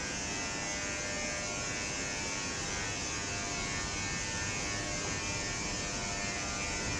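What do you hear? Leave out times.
Intercités Corail passenger coaches rolling slowly past on departure, with a steady electrical buzz and hum from the train's equipment.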